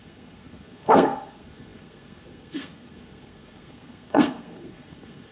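A Pomeranian making short, sharp sneeze-like huffs: one about a second in and another about three seconds later, with a faint one between them.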